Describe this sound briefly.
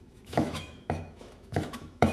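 Chinese cleaver slicing a red bell pepper on a thick round wooden chopping board: a series of about seven sharp knocks, unevenly spaced, as the blade cuts through the pepper and strikes the wood.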